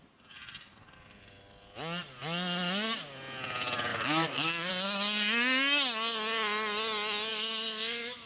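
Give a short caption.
Small two-stroke petrol engine of a 1/5-scale RC buggy, Baja type, revving hard.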